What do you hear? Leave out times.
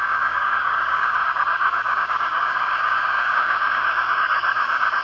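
N-scale model train running past close by: a steady, high rushing hiss with a fine rapid flutter.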